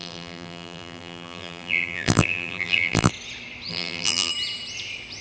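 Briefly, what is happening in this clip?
Small birds chirping and twittering in repeated bursts of short high chirps.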